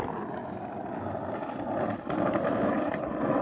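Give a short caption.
Skateboard wheels rolling over concrete and paving, broken by many sharp clacks of tail pops, landings and the board slapping the ground.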